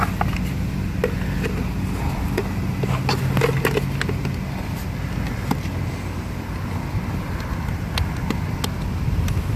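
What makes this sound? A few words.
plastic clicks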